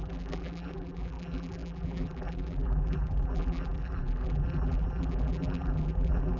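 Wind buffeting the microphone of a camera carried on a moving bicycle: a steady low rumble with a fainter rush above it, growing louder a little under three seconds in.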